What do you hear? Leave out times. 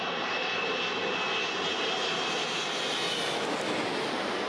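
Twin-engine jet airliner passing low overhead on its landing approach.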